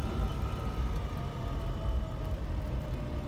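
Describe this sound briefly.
Car cabin noise while driving: a steady low rumble of engine and tyres on the road.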